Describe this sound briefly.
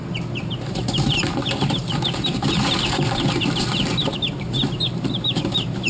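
Silkie chicks, four days old, peeping.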